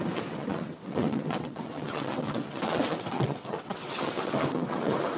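Canoe hull dragged over grass: a loud, continuous scraping and rustling made of many small crackles.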